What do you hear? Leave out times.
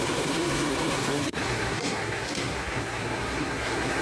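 Band sawmill machinery running steadily, with a few sharp knocks as the heavy log is handled on the carriage.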